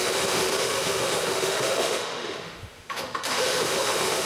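Cordless drill cranking a small petrol engine over by its crank nut, turning a stiff chain-driven Ford AC compressor with it: a fast, even pulsing run that dies away a little over two seconds in, then starts again after a click about a second later.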